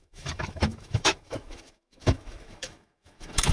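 Several short knocks and clatters of cookware being handled on a glass-topped gas stove, broken by abrupt drops to silence.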